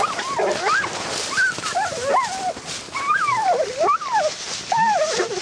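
Walker coonhounds yelping and whining over and over, their cries rising and falling in pitch, worked up over a raccoon shot out of a tree to them.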